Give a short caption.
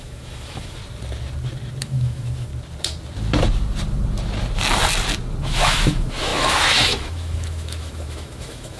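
Hands handling and smoothing a cloth tote bag flat: fabric rustling and rubbing.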